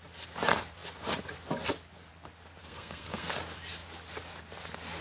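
Rustling and shuffling in dry fallen leaves with light knocks as camping-cot parts are handled, the loudest rustles about a half and one and a half seconds in.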